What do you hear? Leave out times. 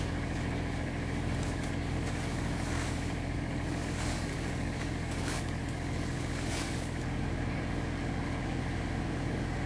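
Diesel machinery engine running steadily.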